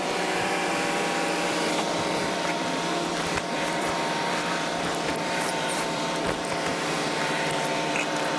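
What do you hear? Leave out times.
A machine running steadily, with a constant hum and noise over it.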